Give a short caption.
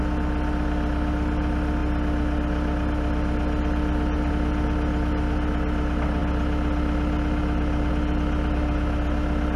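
An engine idling steadily, an unchanging drone of even tones.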